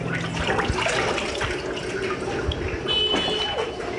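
Water splashing and sloshing as hands wash raw whole chickens in a tub of water. A brief high-pitched tone cuts in about three seconds in and is the loudest sound.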